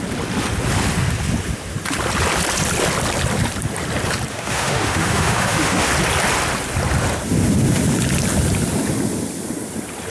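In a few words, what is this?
sea waves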